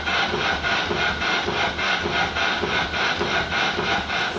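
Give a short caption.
Stuart No. 9 horizontal model steam engine running, its exhaust and motion beating in a steady rhythm.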